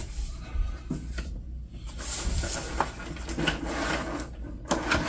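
Cardboard box and clear plastic clamshell packaging being handled: rustling and scraping with a few soft knocks as a plastic tray of model train cars is lifted out of the box.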